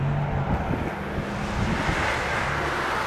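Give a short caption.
Police helicopter running steadily.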